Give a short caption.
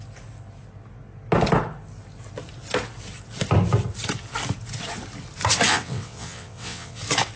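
Metal spoon tossing a wet chopped vegetable salad in a stainless steel bowl.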